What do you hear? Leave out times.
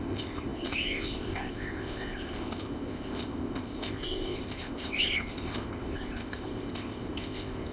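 Close-miked eating sounds: chewing and wet mouth clicks, with fingers mixing rice and fried bitter gourd and potato on a plate.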